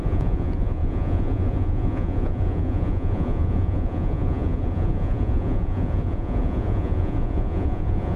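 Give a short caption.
Airbus A400M Atlas's four turboprop engines running at low power while taxiing, heard from inside the cockpit.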